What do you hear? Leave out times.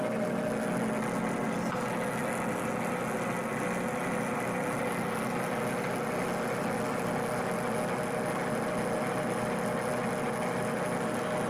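Metal lathe running steadily through a thread-cutting pass, its motor and gear train giving a continuous whir with a steady hum.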